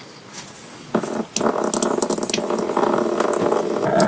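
Engine coolant starting to run from a 2001 Mitsubishi Montero's radiator drain plug about a second in, a thin stream splashing into a mixing tub below. The flow is weak because the radiator cap is still on.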